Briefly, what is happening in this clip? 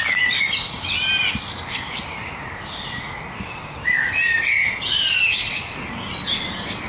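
Songbirds chirping and singing, many short calls overlapping over a steady low background hiss.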